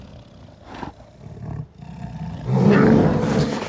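Bear growling: quieter low grumbles in the first two seconds, then a loud, low growl lasting about a second near the end.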